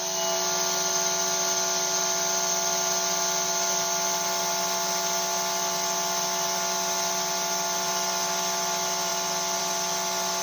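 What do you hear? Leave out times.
CNC 3040 desktop mill's 200 W spindle motor running with a steady whine of several pitches as it mills a copper-clad circuit board.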